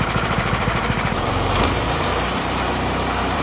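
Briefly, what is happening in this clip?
A 420cc four-stroke, roughly 15 hp engine runs steadily, driving a bandsaw mill's blade as it cuts along a log.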